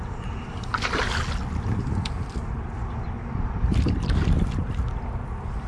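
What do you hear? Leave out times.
Lake water lapping and sloshing against a kayak hull over a steady low rumble.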